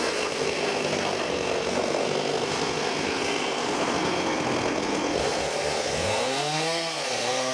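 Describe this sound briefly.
Chainsaw cutting into a log, its engine pitch swelling up and down over and over as the throttle is worked and the chain bites, in two stretches with steadier running between them.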